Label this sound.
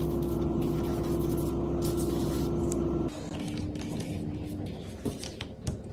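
dough rolling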